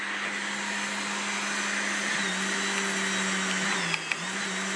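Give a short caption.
Hydraulic torque pump running steadily, powering a hydraulic torque wrench that is tightening a nut on a blowout preventer spool flange.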